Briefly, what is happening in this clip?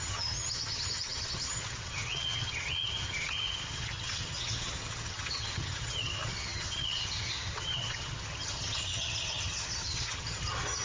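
Woodland songbirds calling: many short chirps and quick trills, scattered throughout, over a steady low rumble.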